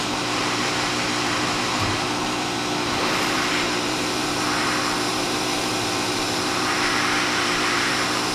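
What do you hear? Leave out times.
Hot air rework station blowing hot air from its nozzle.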